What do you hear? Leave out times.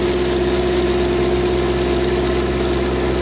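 Engine of a Berkenheger weed-harvesting boat running steadily.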